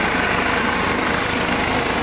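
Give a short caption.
Eurocopter EC135 air-ambulance helicopter lifting off and departing: steady turbine whine and rotor noise.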